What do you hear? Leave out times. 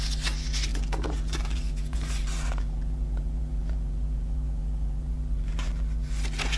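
Pages of a paper CD lyric booklet being turned and handled.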